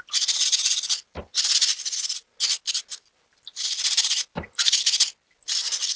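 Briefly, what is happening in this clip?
A hand brush scrubbing a rusty hammer head in a plastic tub.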